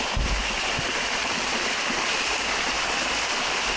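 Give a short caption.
Small waterfall (a water spout pouring down a rock face) splashing steadily into a shallow pool below.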